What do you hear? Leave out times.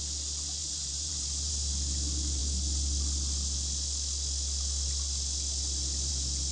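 Steady, unbroken high-pitched chorus of crickets and other insects, with a low steady rumble underneath.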